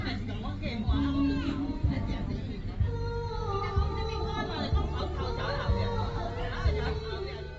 No., Guānhǎi Blvd, Bali District, New Taipei City - Sunday afternoon
Sound of holiday and leisure tourists and residents, Binaural recordings
New Taipei City, Taiwan, 1 July, 16:49